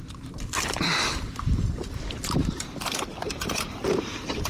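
Irregular clicks and knocks as a fish is handled and clipped onto a metal stringer aboard a kayak, with the loudest knock about two and a half seconds in, over a low steady rumble.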